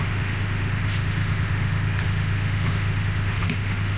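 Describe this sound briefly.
Onions, mushrooms and garlic sizzling in oil in a nonstick frying pan as a plastic spatula stirs them, with a few light taps of the spatula on the pan. A steady low hum runs underneath and is the loudest sound.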